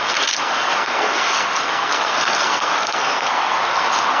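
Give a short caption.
Steady rush of a river, with scattered light clicks and knocks over it.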